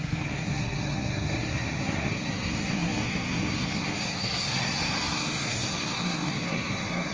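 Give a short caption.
A BR 218 diesel-hydraulic locomotive hauling a double-deck regional train.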